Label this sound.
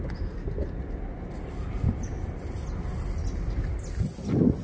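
dove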